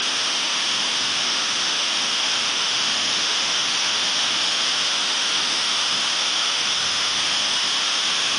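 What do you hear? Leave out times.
Steady rush of a rain-swollen waterfall pouring down a rock cliff.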